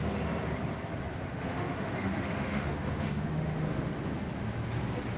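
Steady low drone of running machinery under an even hiss, with a couple of light clicks about three and four seconds in.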